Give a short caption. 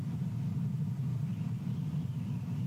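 Steady low rumble of wind buffeting the nest camera's microphone.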